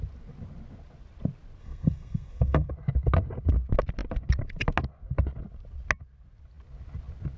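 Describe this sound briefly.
Water slapping and splashing around a plastic fishing kayak, with a steady low wind rumble on the microphone.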